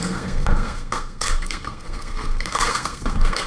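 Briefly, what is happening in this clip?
An Upper Deck Trilogy hockey card box and its packs being handled and opened. Irregular crinkling, tearing and short sharp clicks of wrapper and cardboard come in quick uneven bursts.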